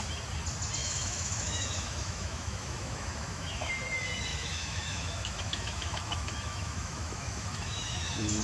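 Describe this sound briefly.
Outdoor forest ambience: a steady low rumble under a faint high hiss.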